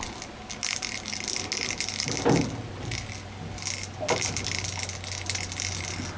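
Rustling and rattling of a ball-and-feather wand toy moved over a cloth backdrop as a kitten plays with it, in two spells of crackly rustle with small ticks. A sharper knock about two seconds in is the loudest sound, with a second, smaller one a couple of seconds later.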